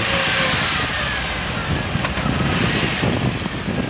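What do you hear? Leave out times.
Land Rover Discovery I engine revving and falling back again and again while its tyres spin in deep snow as it tries to drive out.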